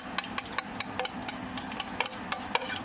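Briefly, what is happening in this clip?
Kitchen cooking sounds: a utensil stirring and scraping food in a pan with rapid, irregular crackling and clicking, over a steady low hum.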